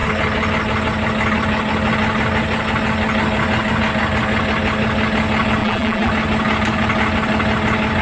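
Diesel engine of a piece of heavy earthmoving equipment running steadily at idle, with an even low hum.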